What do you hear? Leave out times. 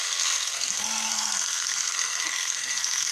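Electric sheep-shearing clippers running steadily while shearing a sheep's fleece: a continuous buzz with a thin steady whine.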